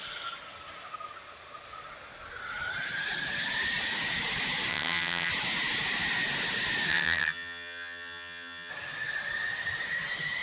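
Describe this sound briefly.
An E-flite F-16 RC jet's 70 mm electric ducted fan heard from its onboard camera.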